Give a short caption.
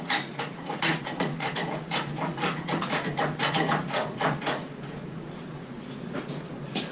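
Rapid metallic clicking of a hand-worked ratchet.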